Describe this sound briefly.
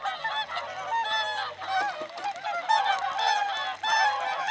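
A flock of whooper swans calling, many short bugling calls overlapping in a continuous chorus.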